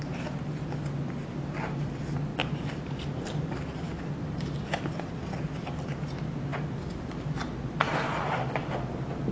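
Paper Troxes pieces being creased and folded by hand: scattered soft clicks and crinkles, with a longer rustle about eight seconds in and a sharp crackle near the end.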